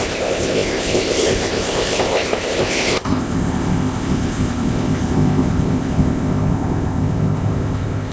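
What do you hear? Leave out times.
Water rushing past a boat moving at sea, with wind on the microphone.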